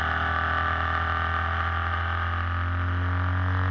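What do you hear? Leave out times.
Formula Vee racing car's air-cooled Volkswagen flat-four engine at full throttle, heard onboard.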